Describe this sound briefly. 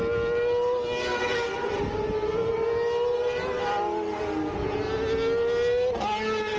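Racing motorcycle engines at high revs on the track.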